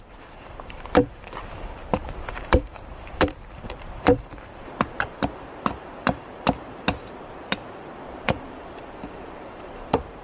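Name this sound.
hatchet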